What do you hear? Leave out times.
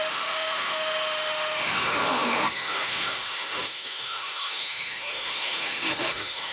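Angle grinder working the bare steel of a truck frame rail: a loud, steady hiss of the wheel on metal over the grinder motor's whine. The whine sags in pitch and climbs back a couple of times as the load on the wheel changes.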